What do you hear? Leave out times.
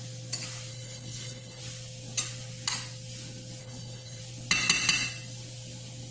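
Bitter melon and tomato sizzling in a stainless steel skillet while a metal spoon stirs them.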